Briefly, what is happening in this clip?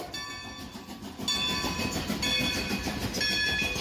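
Strasburg Rail Road No. 90, a steam locomotive, blowing its chime whistle for the grade crossing: two long blasts, a brief short one and a final long one.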